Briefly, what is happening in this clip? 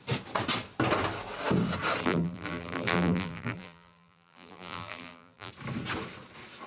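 A large plywood wall panel being handled and pushed into place against a narrowboat's cabin side: repeated wooden knocks and bumps, with scrapes of board against the battens and frame.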